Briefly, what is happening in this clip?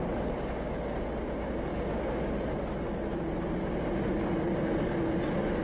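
Running noise of a Tokyo Metro 02 series subway train (unrenewed car with Toshiba IGBT-VVVF drive), heard inside the car: a steady rumble of wheels on rail.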